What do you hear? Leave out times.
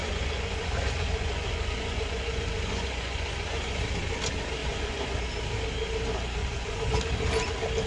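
Off-road jeep's engine running at low speed on a rough dirt track, heard from inside the cabin: a steady low rumble with a constant mid-pitched whine, and a few short knocks.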